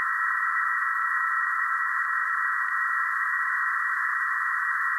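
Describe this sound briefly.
Software-defined radio receiver audio on the 20-metre PSK31 frequency (14.070 MHz).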